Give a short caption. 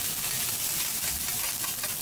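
Garlic fried rice with egg sizzling on a teppanyaki steel griddle while two metal spatulas chop, scrape and toss it, with many quick clicks of the blades on the plate.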